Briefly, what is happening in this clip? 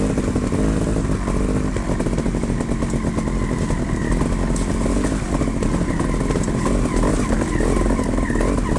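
Trials motorcycle engines running at low speed on a snowy trail, the revs rising and falling with the throttle.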